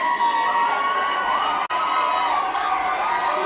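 A crowd of young people cheering and shouting, with long, high held shouts that slide in pitch. The sound cuts out for an instant a little past halfway.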